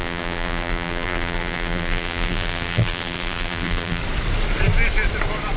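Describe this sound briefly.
Wind and water rushing past a Volvo Ocean 65 racing yacht sailing fast in rough seas, with spray spattering on deck and a few sharp knocks.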